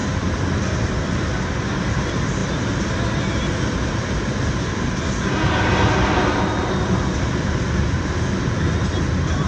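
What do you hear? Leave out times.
Steady rumble of a moving car heard from inside the cabin.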